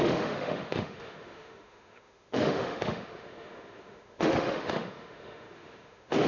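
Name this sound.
fireworks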